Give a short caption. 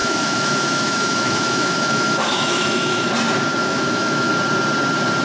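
A brush working adhesive onto a boot's sheepskin lining, a soft rushing sound over a faint steady hum.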